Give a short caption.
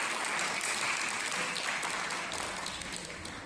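Audience applauding.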